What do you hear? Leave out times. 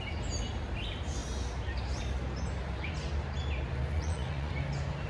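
Steady rush of flowing creek water.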